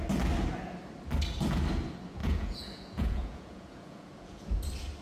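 Volleyball struck back and forth in passing: a series of separate hollow thumps of the ball off players' forearms and hands, echoing in a large gymnasium.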